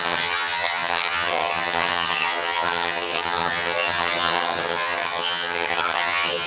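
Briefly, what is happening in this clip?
Basketball bouncing on a hardwood gym floor amid steady crowd chatter and shouting, echoing in a large hall.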